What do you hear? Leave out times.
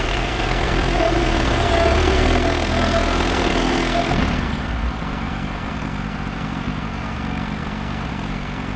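The gas engine of a Woodland Mills HM126 bandsaw mill runs steadily.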